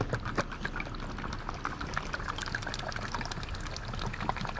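Transmission fluid sloshing inside a plastic bottle as it is shaken by hand: a rapid, irregular run of splashes.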